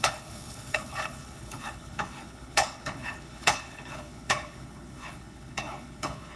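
Garlic frying in melted butter in a nonstick pan: a steady sizzle broken by a dozen or so sharp pops and clicks at uneven intervals, while a plastic slotted spatula stirs it.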